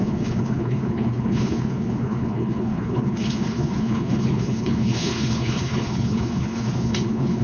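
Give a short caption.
Beef and radish broth bubbling in a steel wok over a gas burner.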